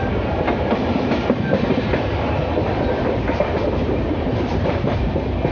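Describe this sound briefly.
Passenger train running along the track: a steady rumble of wheels on rail, with the clickety-clack of scattered sharp clicks.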